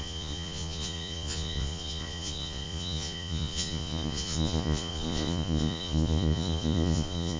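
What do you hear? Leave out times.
Crickets trilling steadily with a regular pulsing chirp, over a campfire crackling with scattered sharp pops.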